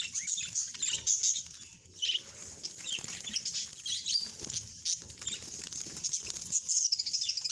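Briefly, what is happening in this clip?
A flock of budgerigars chattering nonstop in a dense high warble while fluttering their wings and rustling through leafy greens as they bathe in them.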